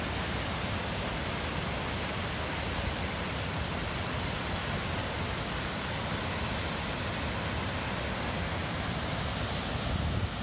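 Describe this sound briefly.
Mountain waterfall and cascading stream rushing over rocks, a steady, even roar of falling water.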